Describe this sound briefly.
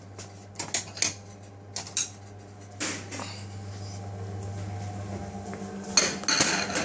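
Plates and bowls being handled in a kitchen.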